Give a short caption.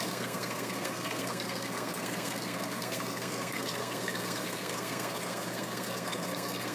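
Aquarium water trickling steadily over a low, steady electric hum, with a couple of faint clicks.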